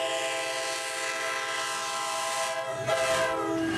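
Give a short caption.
Passenger trains passing, heard through several cut-together clips: a noisy rumble first.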